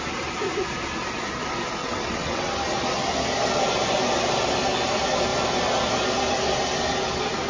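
Handheld hair dryer blowing steadily, its rushing air growing a little louder in the middle as it is worked over the hair.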